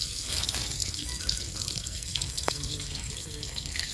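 Steady hiss with fine crackling from a cooking pot heating over an open wood fire.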